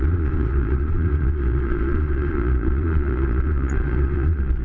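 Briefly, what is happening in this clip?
Steady wind rushing over the microphone of a bike-mounted camera, with tyre and road noise from a road bike riding at speed, heavy in low rumble.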